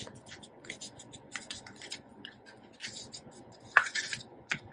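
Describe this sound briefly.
Black cardstock being handled on a cutting mat: flaps folded over and slid into place.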